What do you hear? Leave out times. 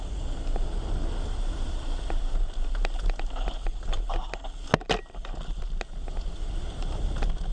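Mountain bike descending a dirt trail at speed: wind buffeting the camera microphone over the tyres rolling on dirt and gravel. Sharp knocks and rattles come from the bike as it hits bumps.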